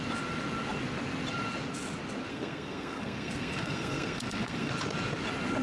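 Bambu Lab A1 Mini 3D printer printing, its stepper motors whining in short pitched tones that start and stop as the toolhead and bed move back and forth. A few sharp clicks come about four seconds in.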